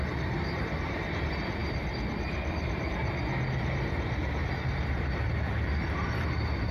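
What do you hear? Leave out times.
A steady low rumble of vehicle noise under an even hiss, with no distinct events.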